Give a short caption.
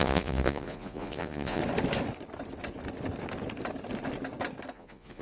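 Charcoal briquettes poured into a pit barrel cooker's steel charcoal basket, clattering against each other and the metal.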